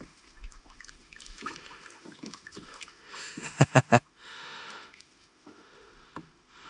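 Live shad flipping and splashing in a little water: scattered small splashes and trickles, with a quick run of three sharp slaps about three and a half seconds in.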